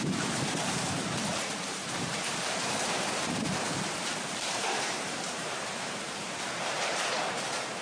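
Heavy thunderstorm rain pouring down onto pavement and lawn as a dense, steady hiss that swells louder in gusts several times.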